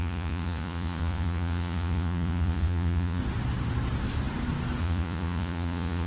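Chilled soda water pouring from a glass bottle into a plastic measuring jug, under a steady low rumble of a motor vehicle engine running close by.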